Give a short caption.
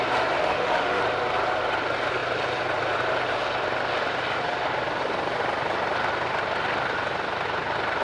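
Helibras HM-1 Panthera twin-turbine military helicopter hovering low, its main rotor, fenestron tail and turbines running loud and steady with a constant whine.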